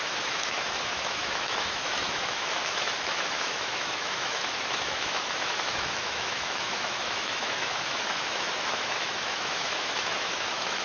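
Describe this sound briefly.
Light rain falling steadily, an even patter of many small drops.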